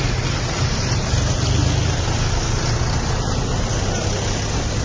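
Tractor engines running as a line of tractors drives past on a road, a steady low rumble mixed with traffic noise.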